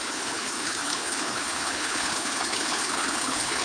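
Water pouring steadily from the stone spouts of a traditional Nepali dhunge dhara (stone waterspout) and splashing into the stone channel below.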